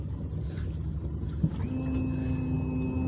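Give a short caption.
Boat's outboard motor running steadily at low speed, opening with a loud knock.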